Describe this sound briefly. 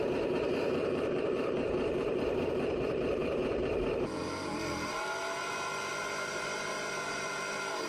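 Electric-driven hydraulic pump of a 1:12 scale remote-control excavator whining steadily while the machine works.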